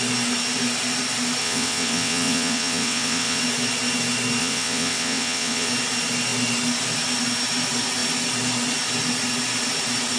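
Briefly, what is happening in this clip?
Rat Rig V-Core 3 3D printer printing at high speed: a steady whir of its Delta 40 mm part-cooling fan at 80% speed and its motors, with a constant low hum.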